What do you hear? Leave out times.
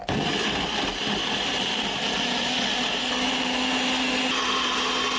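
Personal bullet-style blender running, blending a thick shake of dates, hemp seeds, peanut butter and oat milk.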